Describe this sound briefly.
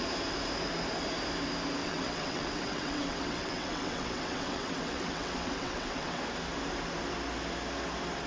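A Seoul Metro Line 2 old 2000-series electric train pulling into the station and slowing.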